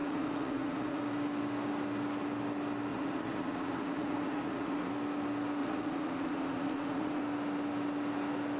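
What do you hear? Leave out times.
Y81-1600 hydraulic scrap-metal baler's power unit running: its electric motor and hydraulic pump give a steady hum with one strong held tone.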